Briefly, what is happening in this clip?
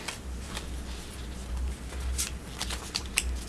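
Pokémon trading cards being handled and slid against each other, a scatter of light clicks and flicks, over a low steady hum.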